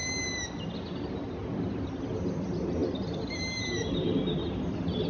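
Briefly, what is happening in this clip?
Long-eared owl fledglings (branchers) giving their begging call.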